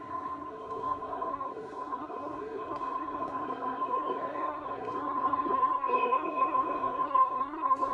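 Loud, steady rushing noise with a constant high-pitched whine running through it, swelling slightly and then dropping in level near the end.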